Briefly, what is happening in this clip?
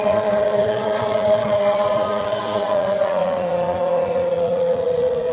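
Mercury Mark 28 two-stroke racing outboard ('rat motor') on a vintage hydroplane running with a steady, buzzy engine note.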